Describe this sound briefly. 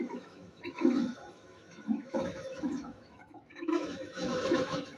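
Tap water running and splashing in a bathroom sink while someone washes.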